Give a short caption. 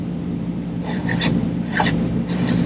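Felt-tip marker writing on paper on a clipboard: faint scratchy pen strokes in two runs.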